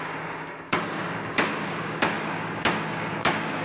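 Hammer tapping a steel profile strip into a wooden door, with sharp, evenly spaced strikes about one and a half per second starting about a second in, over a steady background hum.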